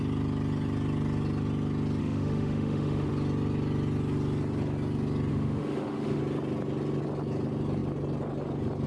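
Engine of a motorized outrigger boat running steadily under way, a loud, even drone with water and wind noise over it; its deepest rumble thins out about five and a half seconds in and again near the end.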